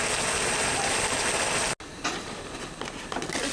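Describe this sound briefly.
Instant cup udon being prepared.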